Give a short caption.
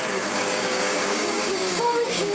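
Hoover Enigma upright vacuum cleaner running on carpet, pushed back and forth over the pile. It makes a steady suction and motor noise with a constant tone, and the note wavers slightly as the machine moves.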